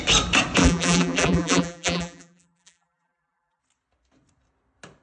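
Cordless drill driving a mounting screw through the medicine cabinet's side wall into the wooden blocking behind it, the motor going in short pulses about three or four a second and stopping about two and a half seconds in. A faint click follows near the end.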